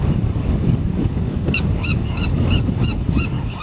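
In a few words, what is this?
bird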